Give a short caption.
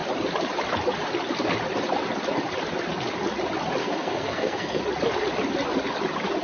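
Shallow river running over rocks in a steady rush of water.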